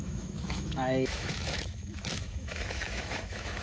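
Dry concrete mix pouring from a paper bag into a fence-post hole: a gritty hiss with rustling of the bag and a few sharp clicks, after a brief voice about a second in.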